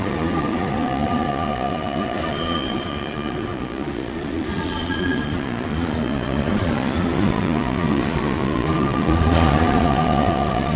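Paris Métro line 14 rubber-tyred train pulling into the station, with high whining tones that slide gently in pitch over a running rumble. The rumble swells to its loudest about nine and a half seconds in as the train comes alongside the platform.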